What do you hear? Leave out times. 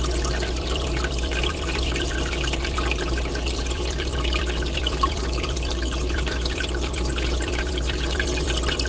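Aquarium water circulating and trickling steadily, with faint drips, over a steady low hum.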